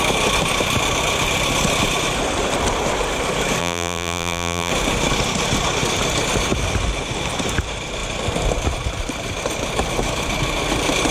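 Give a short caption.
Miniature steam locomotive heard close up, a steady mechanical running noise that carries on without a break.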